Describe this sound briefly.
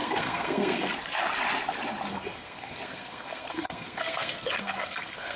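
Stream water splashing and sloshing as eggs are washed by hand in a wicker basket held in the water, with scattered sharp clicks and knocks.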